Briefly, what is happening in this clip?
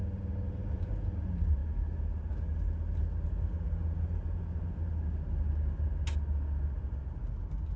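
Mercedes-Benz 300D's five-cylinder diesel engine running.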